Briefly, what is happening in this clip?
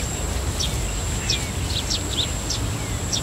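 Rural field ambience.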